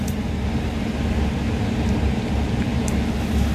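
A steady low rumble of background noise with a few faint ticks.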